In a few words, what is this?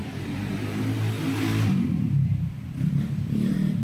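engine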